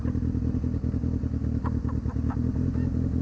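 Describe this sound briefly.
Kawasaki Ninja ZX6R motorcycle engine running at a steady pace, a continuous low drone with no revving up or down.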